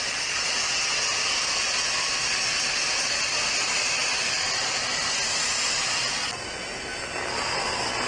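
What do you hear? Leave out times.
Angle grinder running steadily with a high whine while grinding down the cap pass of a steel pipe weld, dressing an uneven final pass smooth.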